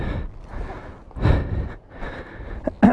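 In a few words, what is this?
breathing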